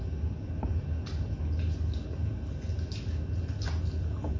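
Eating sounds from crispy fried chicken being chewed and pulled apart by hand: scattered wet smacks and small crackles, irregular, over a steady low hum.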